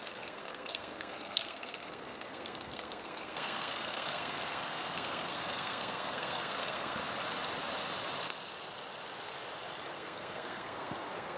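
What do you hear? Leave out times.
Onion and food frying in a pan on a camp stove: a steady sizzle with fine crackles.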